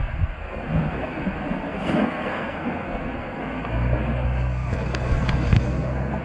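Water rushing steadily through a concrete irrigation canal below a sluice outfall. A short, louder swish about two seconds in is the cast net going out and landing. A low, steady rumble comes in at about four seconds, and there are a few faint clicks near the end.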